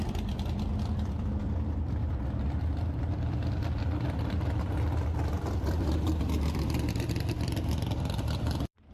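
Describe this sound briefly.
A car engine running steadily at idle, a low even drone, broken by two brief drop-outs.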